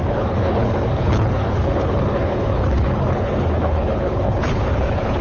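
Steady road and engine noise of a car driving slowly, a low rumble with two faint clicks, one near the start and one near the end.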